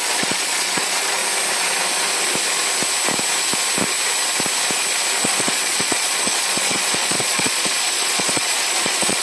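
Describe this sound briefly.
Star SR20 sliding-head CNC lathe running while it cuts a brass banjo fitting: a steady mechanical hiss with a faint high whine and many small clicks.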